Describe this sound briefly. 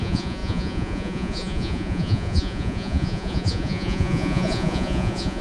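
Calico kitten meowing.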